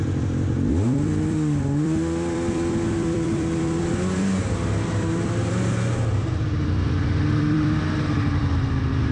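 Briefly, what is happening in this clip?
Snowmobile engine, heard close from the sled carrying the camera.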